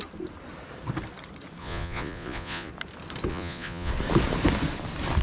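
Fishing reel being cranked, its gears giving a run of small clicks. Near the end comes a louder clatter of rods and tackle being handled on the boat deck.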